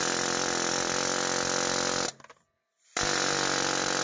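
Pneumatic air hammer (Ingersoll Rand) rattling rapidly as it chisels at a rust-seized front CV axle in its hub bearing, worked while hot after heating. It stops briefly about two seconds in, then starts again.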